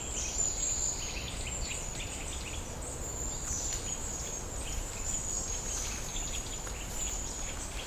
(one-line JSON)
{"title": "a biking route near Biedrusko - forest ambience", "date": "2012-09-02 13:43:00", "description": "very rich, playful, intricate forest ambience, yet not possible to enjoy due to distant motorbikes...", "latitude": "52.53", "longitude": "16.95", "altitude": "69", "timezone": "Europe/Warsaw"}